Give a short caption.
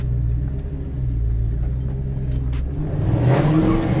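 Gen 4 6.0-litre LS V8 in a square-body Chevy truck accelerating hard, heard from inside the cab.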